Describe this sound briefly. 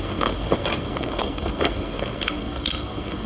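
Close-miked chewing of a mouthful of large pasta in cream sauce: soft, irregular wet mouth clicks and smacks.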